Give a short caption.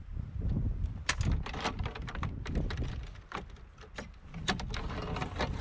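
Metal-framed military snowshoes knocking and scraping against a snowmobile's rear cargo rack as they are pulled off, a string of sharp clacks. Wind rumbles on the microphone underneath.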